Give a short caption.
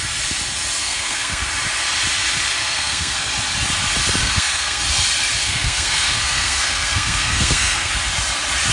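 Rebuilt LMS Royal Scot class 4-6-0 steam locomotive 46115 'Scots Guardsman' blowing steam from its open cylinder drain cocks as it moves its train, a loud steady hiss. The cocks are open to clear condensed water from the cylinders.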